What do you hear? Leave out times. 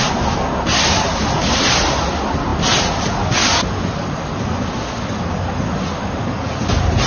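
Dry cut grass rustling and swishing as it is raked together and gathered up by hand, in a run of short crackly swishes.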